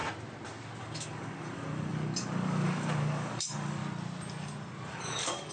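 A few scattered light metallic clinks from blacksmith's tongs and scrap steel being handled, over a steady low hum.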